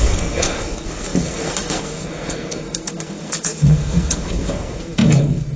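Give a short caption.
Scattered clicks and knocks of hands working among a furnace's wiring and sheet-metal panels, over a low hum.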